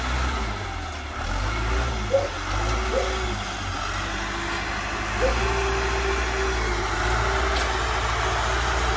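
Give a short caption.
Caterpillar 910 wheel loader's diesel engine running on a silage pit, a loud steady low drone.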